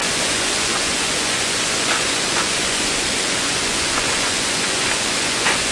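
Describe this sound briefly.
Steady rushing outdoor noise, like running water.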